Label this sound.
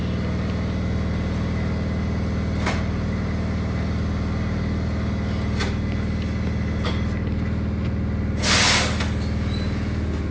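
electric train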